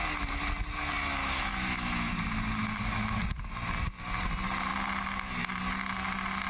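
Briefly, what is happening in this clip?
Kawasaki Ninja 250R's parallel-twin engine heard onboard at full track pace, its pitch climbing as it accelerates and dropping off under braking several times over, with a few brief cuts where gears are shifted. Wind rushes over the bike throughout.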